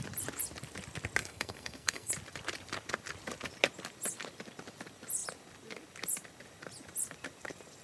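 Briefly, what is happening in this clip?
Hoofbeats of a saddled horse walking away along a dirt track, a run of soft clip-clops that grows fainter.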